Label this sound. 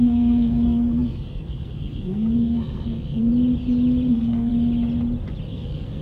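humming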